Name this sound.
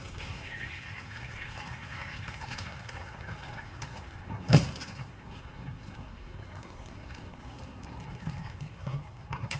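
pouring liquid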